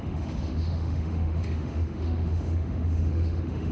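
Steady outdoor rumble of wind and distant traffic on a handheld phone's microphone, with short high chirps recurring through it.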